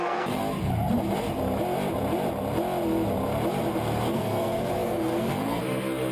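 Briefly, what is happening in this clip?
Ford Mustang RTR drift car's engine revving up and down hard through drifts, with tyre squeal. The sound jumps from shot to shot.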